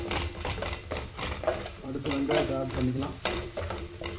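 A ladle scraping and knocking round an aluminium pot in repeated strokes, while green chillies, curry leaves and ginger-garlic paste sizzle in hot oil.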